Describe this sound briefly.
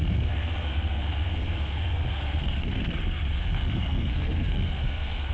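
O&K RH120-C hydraulic mining shovel working, its diesel power running as a loud, steady deep drone while it swings and digs.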